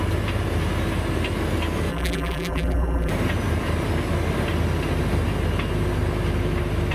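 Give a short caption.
A Dynapac tracked asphalt paver's diesel engine running with a steady deep hum.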